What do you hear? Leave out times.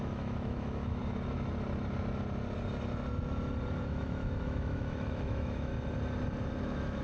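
ATV engine running at a steady cruising speed as the machine rides along.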